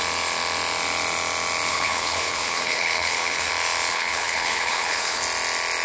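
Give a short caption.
Cordless battery-powered pressure washer running, its motor and pump giving a steady whine while the water jet hisses against a tyre and the vehicle's underside.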